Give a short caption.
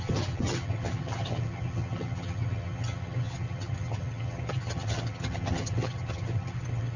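Close-up eating sounds: scattered soft clicks and smacks of chewing and fingers working rice on a paper wrapper, bunched into a few short clusters, over a steady low hum.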